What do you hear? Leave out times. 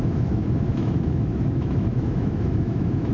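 Steady cabin noise of a Boeing 787-9 airliner with its engines running, a low rumble.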